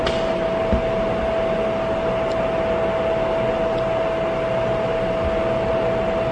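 Cooling fan of a 19-LED wash moving head light running steadily: an even whirring hiss with a steady mid-pitched whine over it, a fan that is not really quiet. A faint tick comes about half a second in.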